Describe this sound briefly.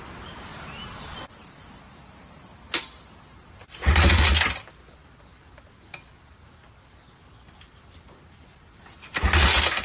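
A new YCF Pilot 150e pit bike's single-cylinder four-stroke engine being kickstarted on its cold first start, with the battery dead. A series of kicks give short bursts of firing.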